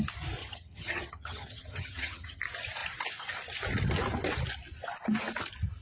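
Footsteps squelching and splashing through mud and shallow water, in an irregular run of wet steps and sloshes.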